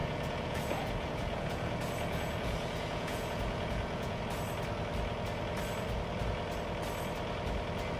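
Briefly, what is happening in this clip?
YANMAR SV40 mini excavator's diesel engine running steadily while the hydraulic thumb is cycled open and closed to bleed air from the newly plumbed thumb circuit.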